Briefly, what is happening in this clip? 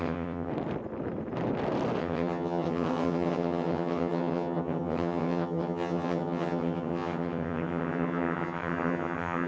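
Airbus A340 jet engines on the runway: a long, loud rumble of engine noise with wind buffeting the microphone as the four-engine airliner lands and rolls out.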